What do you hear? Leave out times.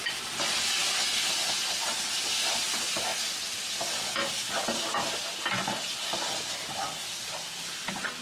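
Minced-meat bolognese sauce sizzling in a frying pan as it is stirred with a wooden utensil, which scrapes and clicks against the pan many times over a steady frying hiss.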